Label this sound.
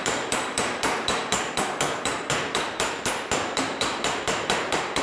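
hammer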